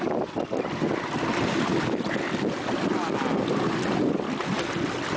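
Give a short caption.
A boat's motor running steadily at the water, with wind buffeting the microphone and water splashing and lapping at the surface.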